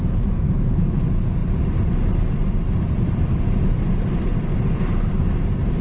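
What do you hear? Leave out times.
Car driving at a steady speed: a constant low rumble of road and engine noise.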